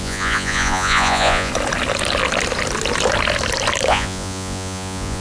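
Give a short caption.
Hot tea being poured into a cast-iron cup.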